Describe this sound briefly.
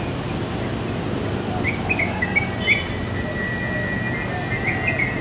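Yellow-vented bulbuls (trucukan) calling in short chirping phrases, in three brief bursts.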